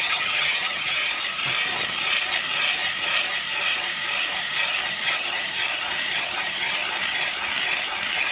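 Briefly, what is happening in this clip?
Hand ice auger drilling through river ice: a steady rasping scrape of the blades shaving ice as it is cranked round.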